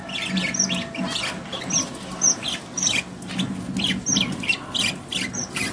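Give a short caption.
Young budgerigars chirping: many short, high chirps in quick succession over a low background hum.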